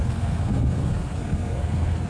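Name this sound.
car engine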